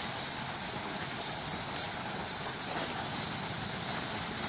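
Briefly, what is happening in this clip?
A summer cicada chorus: a loud, steady, high-pitched drone that holds without a break.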